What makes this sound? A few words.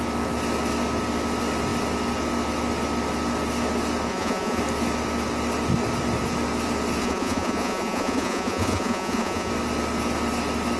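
machine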